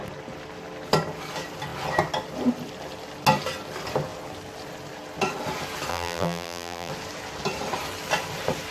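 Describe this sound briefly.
Chicken and freshly added okra frying in oil in a metal pot with a steady sizzle, while a metal spoon stirs and now and then knocks sharply against the pot's sides.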